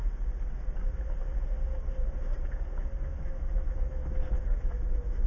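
2015 Jeep Wrangler Unlimited Rubicon's 3.6-litre V6 running low and steady as the Jeep crawls at walking pace over a rough dirt trail, heard from inside the cabin, with a faint steady whine above the rumble.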